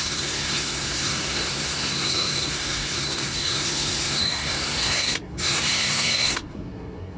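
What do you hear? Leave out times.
Cordless drill spinning a wire cup brush against a rusty steel wheel hub, scouring the rust off with a steady harsh whirring grind.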